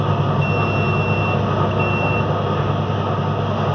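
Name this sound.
multimeter beeper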